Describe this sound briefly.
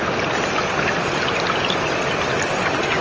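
A stream of running water, with a steady rushing noise and scattered small splashes and drips throughout.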